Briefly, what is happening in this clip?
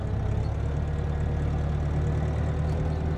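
Zetor 12145 tractor's six-cylinder diesel engine running at a steady speed as it drives, heard from inside the cab.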